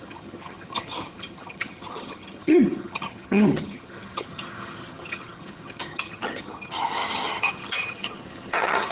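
Metal chopsticks clicking and scraping against a cooking pot as instant ramen noodles are scooped up, with noodles slurped in between.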